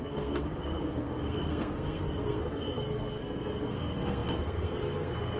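Electric skateboard cruising at a steady speed: the dual belt-drive motors, run in FOC mode, give a steady high whine over the low rumble of 83 mm Abec 11 Flywheels rolling on smooth concrete. It is relatively quiet for a belt-driven board.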